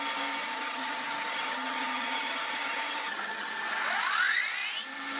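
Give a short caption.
Shaft-mounted grinding wheel running with a steady hum while a steel knife blade is ground against it, giving a steady hiss.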